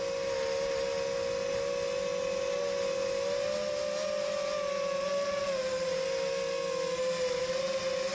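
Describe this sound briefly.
Sunnysky 2300 kV brushless motors on 3S spinning 5x3x3 three-blade props on an FPV quadcopter in flight: a loud, steady whine whose pitch wavers slightly with throttle.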